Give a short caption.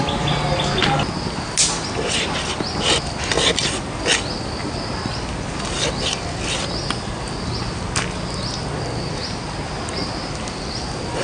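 Raw chicken being skinned and cut by hand against an upright boti blade: scattered wet snaps and clicks at irregular moments.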